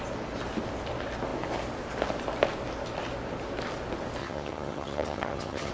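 Footsteps and scattered light clicks and taps at irregular intervals as people move about in a quiet hall, over a steady low hum.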